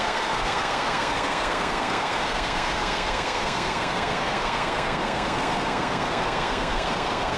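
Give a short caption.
Small waves breaking and washing up a sandy beach.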